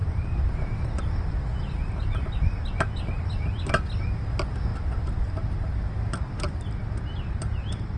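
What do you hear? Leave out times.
Screwdriver clicking as Phillips screws are backed out of a Briggs & Stratton Classic carburetor on its plastic gas tank.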